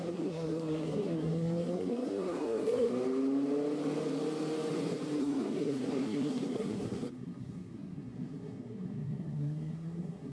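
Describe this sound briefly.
TVR sports car engine and exhaust accelerating through the gears, its note rising and falling with each gear change.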